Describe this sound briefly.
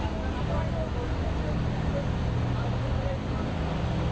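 Passenger launch MV Green Line-2 under way: its engines drone steadily beneath the loud rush of the propeller wake churning white behind the stern. Voices can be heard under the noise.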